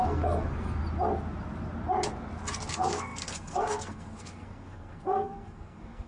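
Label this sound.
dog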